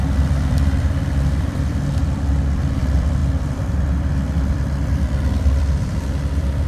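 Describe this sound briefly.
John Deere W70 combine harvester running while harvesting standing corn: a steady, loud low engine drone with the noise of the machinery over it. It grows slowly fainter as the combine moves away.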